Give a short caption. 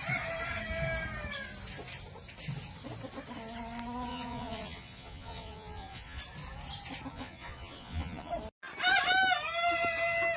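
Rosecomb bantam chickens clucking and calling.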